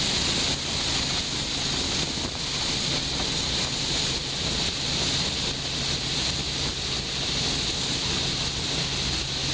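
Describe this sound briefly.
Robinson R44 helicopter in flight, heard from inside the cockpit: the steady drone of its six-cylinder piston engine and rotor, with wind rushing over the microphone.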